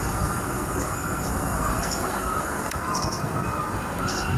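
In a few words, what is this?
gull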